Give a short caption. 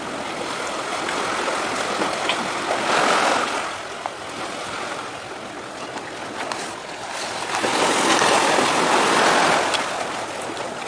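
Sea waves washing against a breakwater of concrete tetrapods, a rushing noise that swells and ebbs in irregular surges.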